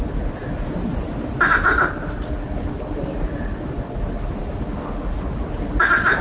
Botanical Gardens of Strasbourg University, Rue Goethe, Strasbourg, Frankreich - night frogs
night frogs in town during tteh confinement